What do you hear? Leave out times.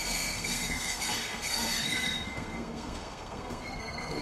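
Class 59 diesel locomotive hauling empty aggregate hopper wagons approaches and passes, its EMD two-stroke V16 engine droning low.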